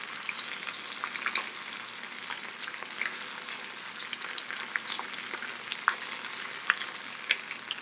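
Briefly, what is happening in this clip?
Layered potato slices (galettes) frying in two skillets: a steady sizzle with frequent sharp crackles and pops.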